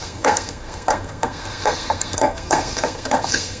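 Small precision screwdriver driving a tiny screw into a plastic model part, making short clicks about three times a second with each turn of the handle.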